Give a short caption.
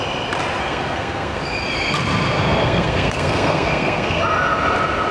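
Court shoes squeaking on a wooden sports-hall floor as badminton players move, in several short squeals.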